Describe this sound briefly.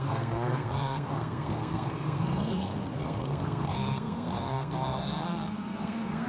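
Several 1/5-scale petrol RC cars of the HPI Baja kind racing on a dirt track. Their small two-stroke engines rev up and down in overlapping whines, with brief drops as throttles are lifted.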